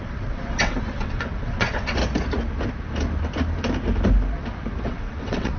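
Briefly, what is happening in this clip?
Irregular clicks and ticks of small screws and plastic screw-type clips being turned out and handled by hand in a car's front wheel-arch liner.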